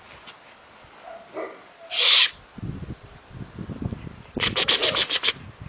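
A Chow Chow dog moving about on dry grass: a short loud puff of breath-like noise about halfway, low scuffs, then a quick run of about eight sharp rasps near the end.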